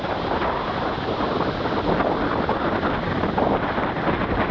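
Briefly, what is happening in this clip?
Sea surf breaking and washing up on a sandy beach.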